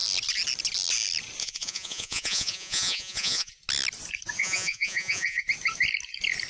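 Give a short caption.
Dense, continuous twittering of many swiftlets: a swiftlet lure call recording, played to draw swiftlets to nest in a swiftlet house.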